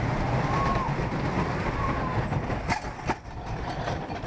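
Roller coaster train running along its track, heard from a seat on board: a steady loud rumble and rattle of the wheels, with a few sharp knocks.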